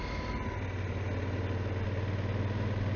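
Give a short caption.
Yamaha XT1200Z Super Ténéré's parallel-twin engine running steadily at cruising speed, with a constant rush of wind and road noise over it.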